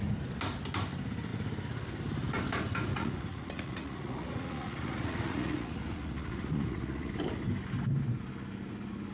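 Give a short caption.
Slide-hammer dent puller clanking as its sliding weight is slammed against the stop to pull a dent out of an auto-rickshaw's rear body panel.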